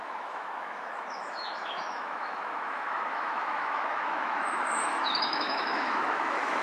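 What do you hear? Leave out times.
A steady rushing noise that grows gradually louder.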